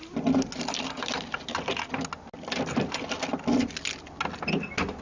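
A rapid, irregular run of small mechanical clicks and knocks, with a few low thumps and one sharp, loud click near the end.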